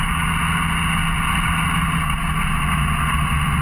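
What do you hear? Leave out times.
Motorcycle engine running at a steady cruising speed, with wind and road noise.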